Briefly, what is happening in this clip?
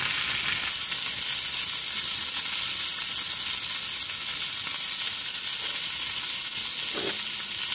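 Chicken thigh skewers sizzling on a small ridged grill plate over a gas burner.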